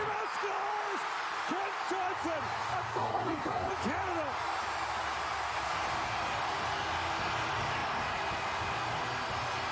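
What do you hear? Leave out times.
Arena crowd erupting in cheers at an overtime winning goal.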